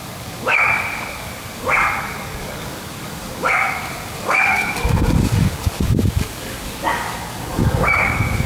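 Chocolate Labrador retriever puppies barking: about six short, high barks spread a second or two apart. From about halfway through there are low rustling thumps underneath.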